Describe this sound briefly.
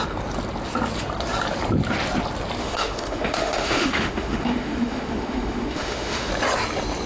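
Metal spoon stirring thick beef curry in an aluminium pot, with scattered clinks and scrapes against the pot's sides.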